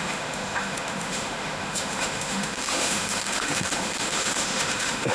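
Taped plastic wrapping of a parcel crinkling and crackling as it is handled, with scattered small clicks and rustles that grow busier over the last few seconds, and one louder short sound near the end.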